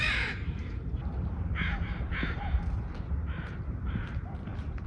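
A crow cawing: one loud harsh caw at the start, then a run of about six fainter caws, roughly two a second, fading away.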